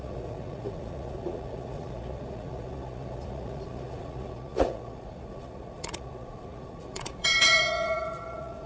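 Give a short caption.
Steady hum of kitchen machinery with a few scattered knocks.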